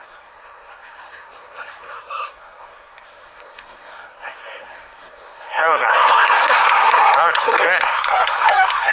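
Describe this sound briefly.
Players and onlookers suddenly shouting and cheering.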